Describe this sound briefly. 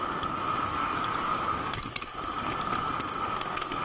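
O scale model train running on three-rail track, heard from a camera riding on the train.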